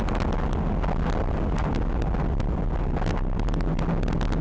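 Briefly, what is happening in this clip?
Historic rally car engine at full effort on a stage, heard from inside the car.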